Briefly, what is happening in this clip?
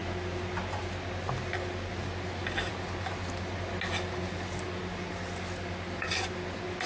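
A kitchen knife scraping chopped vegetables off a wooden cutting board into a bowl.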